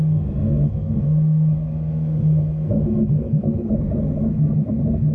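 Prusa i3 MK3S+ 3D printer printing, its stepper motors sounding steady tones that jump to a new pitch every second or two as the print head and bed change speed and direction.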